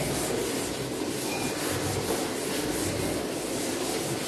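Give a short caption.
Wooden-backed duster being rubbed across a chalkboard to wipe off chalk writing.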